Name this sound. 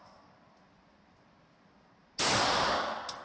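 pistol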